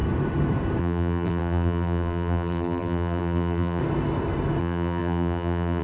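Steady cabin noise of a Boeing 737-900ER taxiing, heard from a window seat: an even rumble and hum from its CFM56-7B engines at low taxi thrust. A brief faint click about two and a half seconds in.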